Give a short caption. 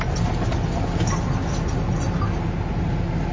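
Steady low rumble of a car's engine and tyres heard from inside the cabin as it rolls through a parking lot.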